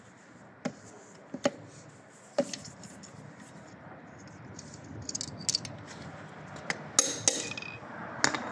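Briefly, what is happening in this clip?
Sharp metallic clinks and knocks, about fifteen in all and scattered irregularly, as connecting rods and bearing caps are moved by hand on the crankshaft of a stripped engine block.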